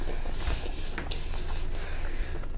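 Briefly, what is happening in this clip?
A boy biting and chewing watermelon fast.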